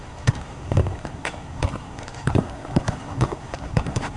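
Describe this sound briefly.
Soccer balls being volleyed against a board wall and bouncing back onto asphalt.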